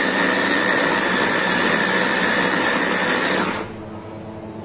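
Electric hand blender with a chopper bowl attachment running steadily with a high whine, puréeing tomatoes into a paste. The motor cuts off about four seconds in.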